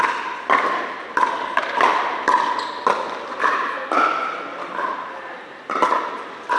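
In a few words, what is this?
pickleball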